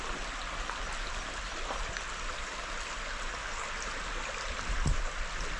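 Steady rush of flowing water from a forest creek and its falls, with a few faint footsteps and a low thump about five seconds in.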